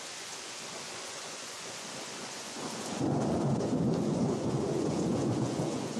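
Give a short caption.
Rain falling steadily, with rolling thunder that builds slowly.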